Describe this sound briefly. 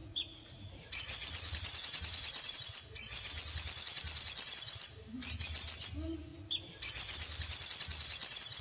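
Male olive-backed sunbird singing.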